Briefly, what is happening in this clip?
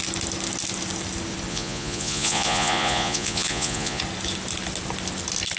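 Frozen shrimp shumai being handled and set one by one onto an electric hot plate.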